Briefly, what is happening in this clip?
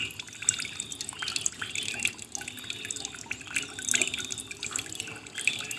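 Running water trickling and splashing: a dense, irregular patter of small dripping plinks over a steady low rush.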